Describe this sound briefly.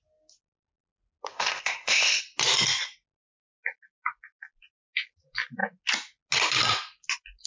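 Hands handling a plastic hexagon case and squeezing and kneading soft purple modelling clay: scattered sharp pops and crackles with a few longer squishing bursts.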